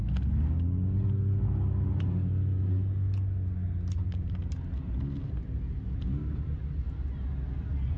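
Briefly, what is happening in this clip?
Engines of other race cars running past on the track, their pitch rising and falling as they go by, with scattered sharp clicks and knocks close by.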